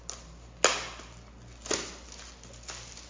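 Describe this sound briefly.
Desk handling noise from a box cutter and a small paperback: a few sharp clicks and knocks.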